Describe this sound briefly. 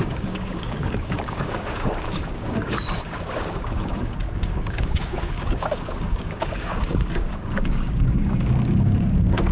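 Wind buffeting the microphone and water lapping against a fishing boat's hull.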